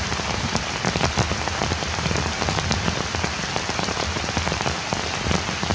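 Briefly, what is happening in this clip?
Heavy rain falling steadily on leaves and the forest floor, a dense patter of drops.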